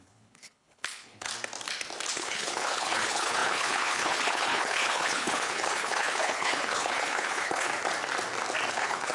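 Audience applauding: a few first claps about a second in, quickly swelling into full, steady applause.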